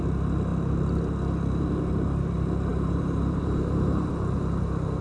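Steady low engine and road rumble of a vehicle driving slowly along a paved road, with a faint thin high tone above it.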